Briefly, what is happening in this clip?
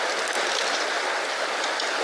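Steady rush of flowing river water.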